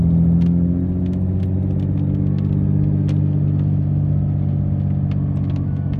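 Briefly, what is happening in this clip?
Camper's engine and road noise heard from inside the cab while driving on a wet road.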